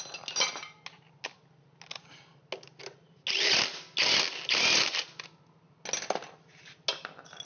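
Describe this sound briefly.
Metal hand tools clinking and clattering on motorcycle engine parts during repair.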